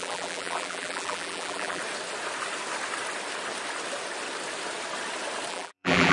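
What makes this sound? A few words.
waterfall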